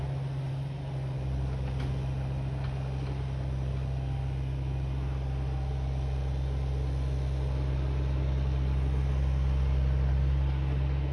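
Mini excavator's diesel engine running steadily under hydraulic load as the machine pushes its arm against a tree, a low steady drone that swells slightly about nine and a half seconds in.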